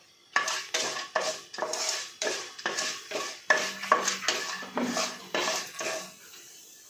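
Wooden spatula stirring and scraping chana dal and mustard seeds around a nonstick frying pan in hot oil. A quick run of scrapes, about three a second, starts just under half a second in and stops about five and a half seconds in.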